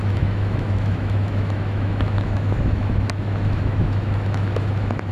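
A steady rush of wind and water over a flooded street, with a constant low hum underneath and a few faint ticks. The sound cuts out abruptly for a moment near the end.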